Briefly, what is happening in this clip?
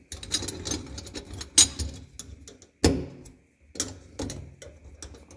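Irregular metal clicks and clinks as a garbage disposal's steel mounting ring and snap ring are worked by hand onto the sink flange, the snap ring being pushed into its groove so it holds the mount up.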